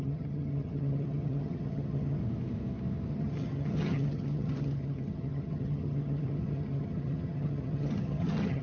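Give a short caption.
Optare Tempo single-decker bus under way, its engine running with a steady drone and a faint whine.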